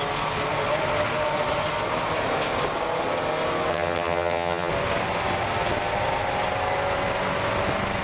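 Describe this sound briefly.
Spec Miata race car's inline-four engine running hard, heard from inside the cabin over road and wind noise. The revs rise and fall through gear changes.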